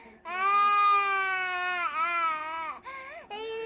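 A toddler crying in long, loud wails. A quick catch of breath comes at the start, then a held wail. About three seconds in there is a short rising-and-falling cry before the next wail begins.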